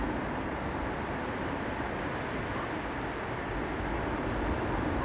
adjusting my recording position in relation to a curved concrete sea barrier